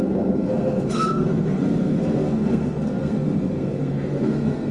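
Matterhorn Gotthard Bahn train running, heard from inside the driver's cab: a steady rumble of motors and wheels on the rails, with one brief high squeal about half a second in.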